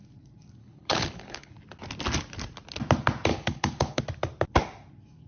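Meat mallet pounding a chicken breast flat through a plastic bag on a cutting board: a brief rustle of plastic, then a rapid series of sharp smacks with a dull thud under each, lasting about three seconds.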